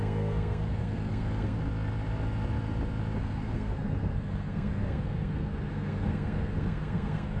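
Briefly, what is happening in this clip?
Yamaha SMax scooter's single-cylinder engine heard while riding.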